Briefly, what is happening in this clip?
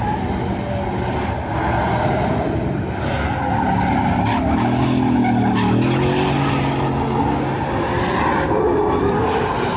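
Pickup truck doing donuts: tyres screeching and skidding on the pavement while the engine revs up and down over and over.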